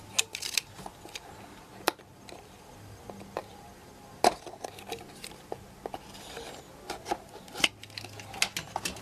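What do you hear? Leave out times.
Hands opening a small cardboard toy box and taking out its contents: scattered clicks and taps of the cardboard flaps.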